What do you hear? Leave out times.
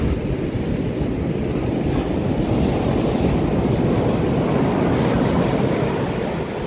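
Ocean surf breaking and washing up a sandy beach.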